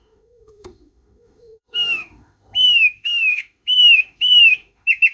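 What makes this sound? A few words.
songbird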